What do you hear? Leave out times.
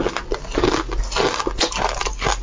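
Close-miked ice being bitten and chewed: a dense, irregular run of crisp crunches, squeaky and crunchy, with no let-up.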